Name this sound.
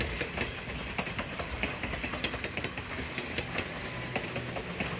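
steam train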